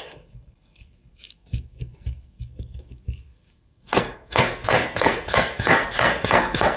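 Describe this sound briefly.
Chef's knife slicing a peeled raw potato on a bamboo cutting board: about a dozen slow, separate cuts, each ending in a knock of the blade on the board.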